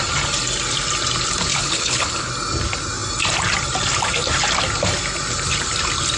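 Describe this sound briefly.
Kitchen tap running onto mallow leaves being rinsed in a plastic colander, a steady splash of water.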